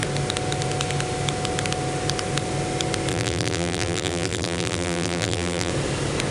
Glasgow, UK - Interference Between Platforms 5-6
Recorded with an Audio-Technica AT825b (stereo x/y) into a Sound Devices 633.